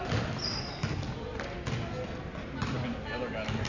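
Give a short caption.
A basketball dribbled on a wooden gym floor, repeated bounces under a steady hubbub of spectators' and coaches' voices echoing in the gym.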